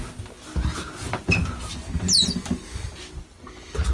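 Scattered knocks, rustles and low thuds of someone moving and handling things in a small cabin, with one short, high squeak falling in pitch a little over two seconds in.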